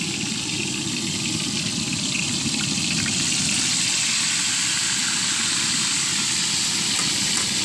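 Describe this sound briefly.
Oil sizzling steadily as pieces of meat deep-fry in a wok over a hose-fed gas ring burner, with the burner's steady roar underneath.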